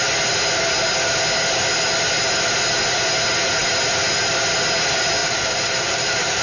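K-40 laser cutter running while it engraves a cup: a loud, steady whir with a few steady tones over it.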